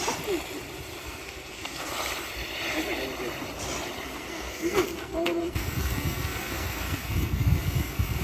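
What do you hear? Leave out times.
Wet concrete being spread and smoothed by hand with a long-handled float and a hoe, giving scraping and sloshing with scattered knocks. Indistinct voices and wind on the microphone are mixed in.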